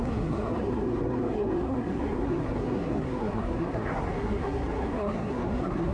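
Steady outdoor street noise with a low rumble, with faint distant voices about three and a half seconds in.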